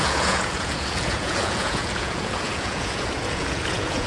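Steady rush of choppy river water along a rocky bank, mixed with wind rumbling on the microphone.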